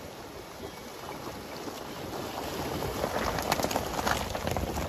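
Vehicle driving on a rough off-road track, a steady rushing noise that grows louder, with a dense crackle from about halfway through.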